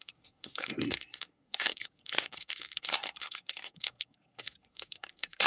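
Foil wrapper of a baseball card pack crinkling and tearing as it is opened by hand: a dense, irregular run of sharp crackles and rustles.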